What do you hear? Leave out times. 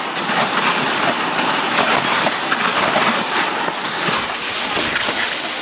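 Dog sled's runners sliding over snow: a steady scraping hiss broken by many small crunches and knocks.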